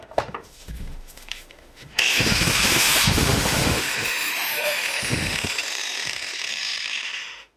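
Milwaukee corded angle grinder picked up with a few handling clicks, then switched on about two seconds in and run free for about five seconds before stopping near the end: a test run showing the spliced cord works.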